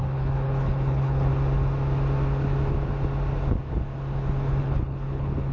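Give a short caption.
Suzuki SJ413's 1.3-litre four-cylinder engine running at a steady cruise, a constant low drone mixed with road and wind noise on the hood-mounted microphone.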